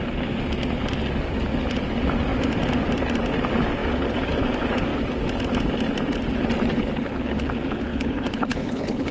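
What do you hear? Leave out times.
Steady vehicle running noise: a continuous rumble with a hum, unchanging throughout.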